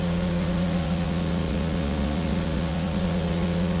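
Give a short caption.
Steady electrical mains hum with a faint high whine and even hiss, unchanging throughout: the noise floor of the recording with no program sound.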